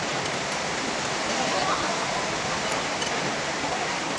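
Steady rainfall heard from under a roof: a dense, even hiss, with one sharp click near the end.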